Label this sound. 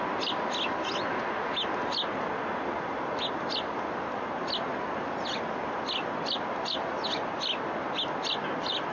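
bird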